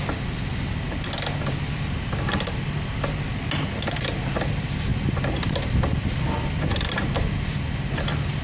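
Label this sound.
ratchet wrench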